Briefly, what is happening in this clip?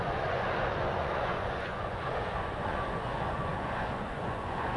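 Jet engines of an All Nippon Airways Boeing 787-9, Rolls-Royce Trent 1000s, running at approach power as the airliner passes low on final approach just before touchdown. The sound is a steady rush.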